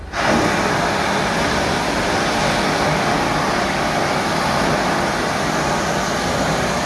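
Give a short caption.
Oil-fired steam locomotive working hard, its exhaust chugging under a steady rush of noise, heard from the car right behind the tender.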